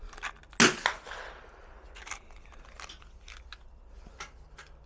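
A single sharp gunshot about half a second in, with a short echo, followed by light scattered clicks of cartridges and a small plastic ammo box being handled.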